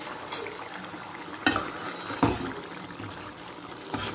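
Prawn curry with coconut paste bubbling at the boil in a kadai, with a few sharp knocks as a metal ladle stirs it.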